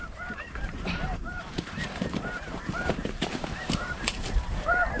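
Snow geese calling: many short, high yelps overlapping and repeating without a break, with wind rumble on the microphone.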